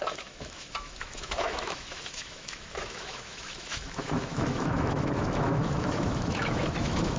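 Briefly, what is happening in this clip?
Rain falling with scattered close drops ticking.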